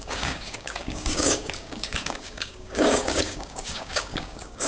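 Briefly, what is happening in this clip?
Two people eating chow mein fast with forks: forks scraping and clicking on aluminium foil plates in irregular bursts, with chewing.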